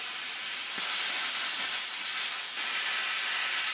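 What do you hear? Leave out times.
Handheld plasma cutter hissing steadily as it cuts through a steel winch mount bracket coated in Raptor bedliner.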